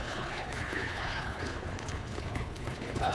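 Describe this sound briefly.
Basketball game in a gym: a ball bouncing on the court, with spectators shouting and talking.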